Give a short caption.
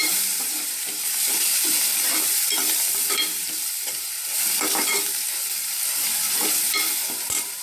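Onions, green chillies and curry leaves frying in oil in a metal pressure cooker, a steady sizzle, while a steel spoon stirs them and clicks and scrapes against the pot many times.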